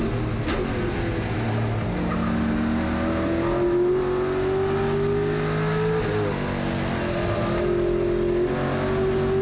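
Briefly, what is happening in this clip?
Race car engine at hard throttle, heard from inside the cockpit: its pitch climbs and drops sharply at each upshift, several times.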